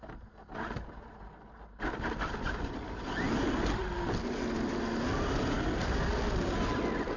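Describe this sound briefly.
Onboard sound of a Traxxas X-Maxx RC monster truck running on 8S through its HobbyWing Max6 and stock brushless motor.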